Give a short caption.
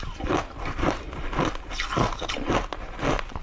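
A person chewing crushed ice, a close, continuous run of sharp crunches and cracks.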